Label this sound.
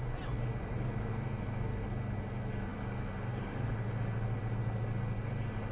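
vehicle engine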